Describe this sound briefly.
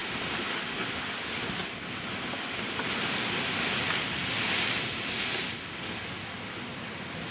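Lake waves washing against the shore, mixed with wind noise on the microphone, swelling and easing in slow surges.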